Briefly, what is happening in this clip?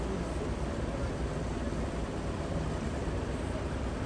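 A boat's engine running steadily while under way, a continuous low drone with a rushing haze over it.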